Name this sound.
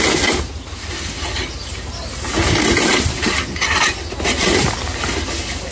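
scythe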